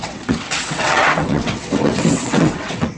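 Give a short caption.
Toddlers babbling and calling out wordlessly, mixed with the rustle and knocks of a cardboard box and plastic toy parts being unpacked.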